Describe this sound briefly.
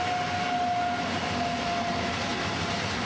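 Siemens class 189 electric locomotive and its long intermodal freight train passing close by: a continuous rumble and clatter of wagons rolling over the rails.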